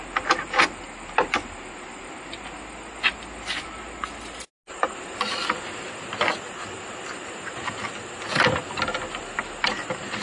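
Scattered small clicks, taps and short scrapes of hand work on bamboo poles, with binding wire twisted tight around the poles with pliers. The sound cuts out for a moment about four and a half seconds in, and there is a louder scrape about eight and a half seconds in.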